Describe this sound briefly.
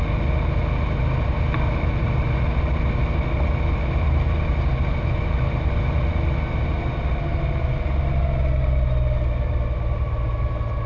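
Cessna 182's piston engine and propeller running at low power during taxi, heard from inside the cockpit.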